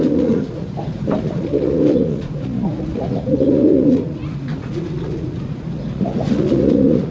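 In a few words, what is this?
pigeon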